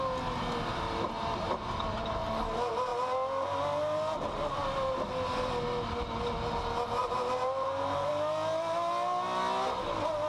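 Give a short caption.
Maserati MC12 Corsa's V12 engine at racing speed, heard from inside the cockpit.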